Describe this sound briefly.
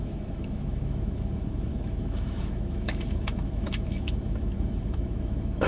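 Steady low rumble of a car's engine idling, heard from inside the cabin.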